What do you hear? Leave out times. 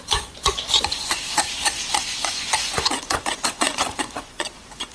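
A wire balloon whisk beats egg yolks and granulated sugar in a glass bowl.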